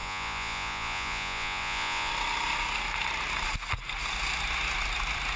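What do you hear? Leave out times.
Go-kart engine running at speed, heard from on board the kart, its pitch rising and falling as the kart speeds up and slows.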